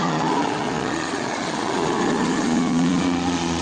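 BelAZ mining dump truck's diesel engine running as the truck moves past at close range, a steady drone whose note swells again about halfway through as it pulls away.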